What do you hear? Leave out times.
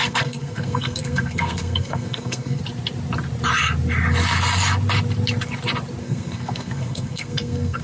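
Close-up eating sounds from cheesy tteokbokki: chewing, and several short slurps from a ceramic bowl, with small clicks of wooden chopsticks against the bowl. A steady low hum runs underneath.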